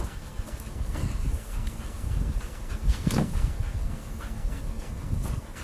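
A dog panting, with scattered short clicks and knocks.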